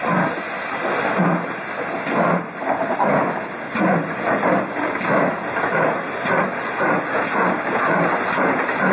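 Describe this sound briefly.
Steam locomotive working hard.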